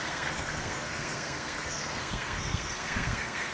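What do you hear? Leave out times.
Gusty wind buffeting the microphone near a small wind turbine spinning.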